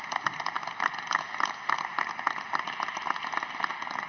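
Applause from a bench of parliamentarians: many hands clapping in a dense, steady patter.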